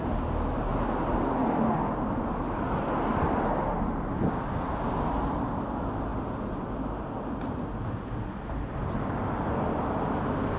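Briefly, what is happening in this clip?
Road traffic on a residential street: several cars passing one after another, each a swelling and fading rush of tyres and engine over a steady low rumble.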